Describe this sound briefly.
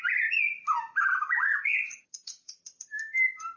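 White-rumped shama (murai batu) singing.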